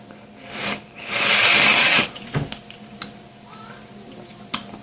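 A breathy hiss of about a second, a vaper drawing on or blowing out a hit from an e-cigarette mod, followed by a few faint clicks.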